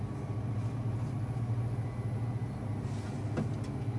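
Steady low hum of a refrigerated drinks cooler's machinery, with one light click shortly before the end as the cans on the shelf are touched.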